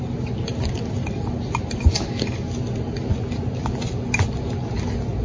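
A spoon stirring a wet sauce of chopped tomato, cilantro and lime juice inside a ceramic mug, giving scattered light clicks and scrapes against the mug's sides.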